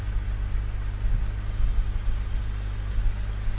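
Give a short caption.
Steady low hum with no speech.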